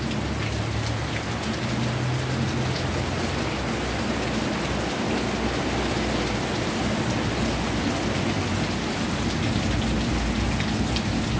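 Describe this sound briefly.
Steady rain falling, an even hiss.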